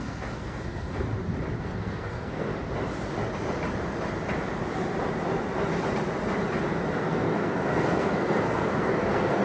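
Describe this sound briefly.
New York City Subway J train, stainless-steel cars, pulling out of the station and gathering speed past the platform: a running rumble with the wheels clicking over the rail joints, growing louder as the train speeds up.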